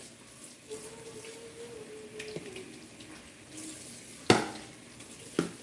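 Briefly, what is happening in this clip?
Dishes and metal utensils clanking in a kitchen sink.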